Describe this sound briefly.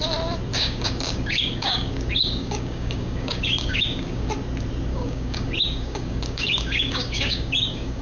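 Pet budgerigar chattering.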